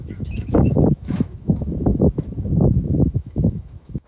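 Wind gusting over the microphone: an irregular low rumble that comes in uneven bursts.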